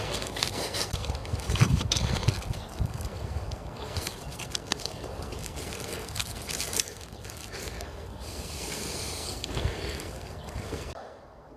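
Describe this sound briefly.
Hand trowel digging and scraping in soil and bark-chip mulch, with irregular rustling and crackling of the wood chips as plants are set in.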